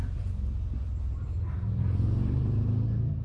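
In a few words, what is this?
vehicle engine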